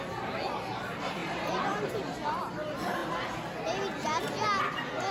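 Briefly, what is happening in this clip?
Overlapping chatter of many voices.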